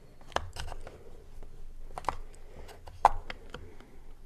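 Thin metal prying tool scraping and clicking against a glued-in powder pan and the metal palette compact as the pan is worked loose, with a handful of sharp clicks among light scraping.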